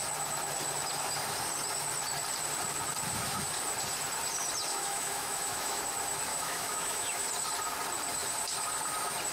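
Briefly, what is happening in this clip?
Forest insect chorus.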